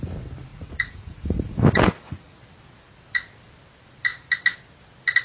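Rock specimen handled and set down on paper, with a loud thump about one and a half seconds in. Then a Geiger counter's clicker sounds a handful of short, sharp, pitched clicks at irregular intervals, counting radiation from the radioactive thorium mineral specimen.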